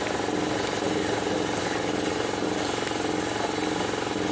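Steady mechanical rumble with a constant hum, even throughout.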